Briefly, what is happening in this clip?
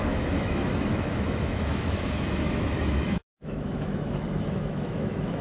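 ÖBB Railjet train giving a steady rumble with a low hum as it stands or runs at the station.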